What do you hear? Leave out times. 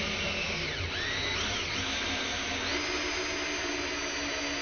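Power drill-driver driving a screw through a timber support plank into the wooden pond wall.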